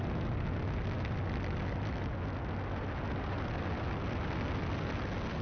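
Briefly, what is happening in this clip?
SpaceX Falcon 9 rocket's first-stage engines during ascent.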